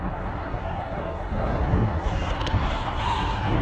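A 1/10 Arrma Gorgon RC monster truck with a brushed Mega 550 motor running on a 3S battery, driving on grass. The motor whine rises and falls in pitch as it speeds up and slows, over a steady low rumble.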